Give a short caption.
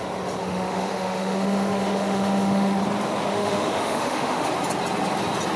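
A 1995 Mack CH612 dump truck's Mack EM7 diesel engine running as the truck drives slowly, with a steady low engine note.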